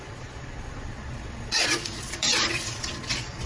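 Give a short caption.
A metal ladle scraping and clinking against a stainless steel wok and ceramic plates as cooked crabs and shrimp are scooped out, in irregular runs of sharp clinks with short pauses between.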